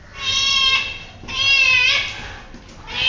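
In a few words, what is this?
cat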